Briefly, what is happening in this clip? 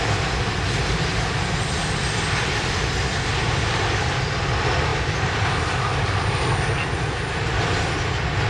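Container wagons of a long freight train rolling past, a steady rumble of steel wheels on the rails.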